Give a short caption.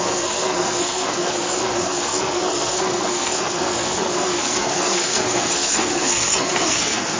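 Heidelberg GTO 46 single-colour sheetfed offset press running while printing: an even, rapid mechanical clatter of the sheet-feeding and gripper mechanism repeating at a steady pace, over a steady hum.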